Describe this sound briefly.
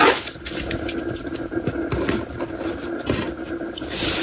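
Hands handling trading cards and a shrink-wrapped tin lunch box: scattered light clicks and crinkles.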